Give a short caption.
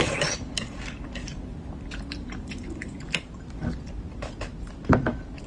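Close-miked eating: chewing and biting, with cutlery clinking against a dish in irregular short bursts.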